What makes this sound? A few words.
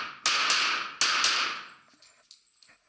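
pistol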